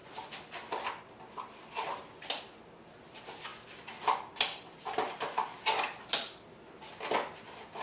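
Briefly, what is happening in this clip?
Repeated clicks and snaps of a PDA-style holster's magnetic flap being popped open and shut as a small Kel-Tec pistol is drawn and reholstered again and again, with rustling of the holster between.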